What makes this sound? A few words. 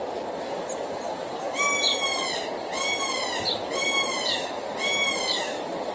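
kea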